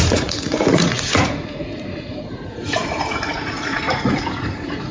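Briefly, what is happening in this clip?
Chocolate-bar wrapper crinkling as it is opened.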